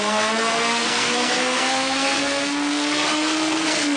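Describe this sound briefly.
Nissan GTi-R's turbocharged billet SR20VET 2.0-litre four-cylinder on a dyno pull with boost set for 35 psi.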